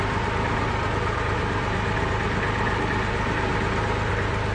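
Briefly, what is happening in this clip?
IMT tractor's diesel engine running steadily under way, heard from inside the cab.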